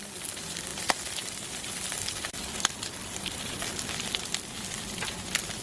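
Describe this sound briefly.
Beef intestines (gopchang) sizzling steadily on a hot griddle, with sharp clicks of metal tongs and kitchen scissors as the pieces are turned and cut.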